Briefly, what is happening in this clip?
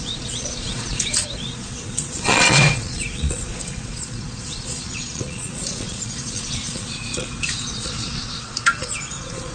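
Scattered knocks and clicks of kitchen utensils and cookware during food preparation.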